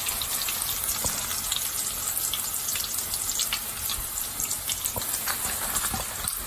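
Chicken mince pakoras deep-frying in hot oil in a wok: a steady hiss of bubbling oil with scattered crackles and pops.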